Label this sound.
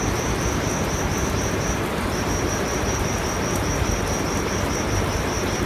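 insect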